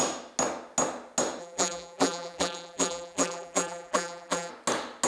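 Rapid, evenly paced hammer blows, about two and a half a second, each with a short bright metallic ring. They are driving a hatchet head down onto its new wooden handle to seat it.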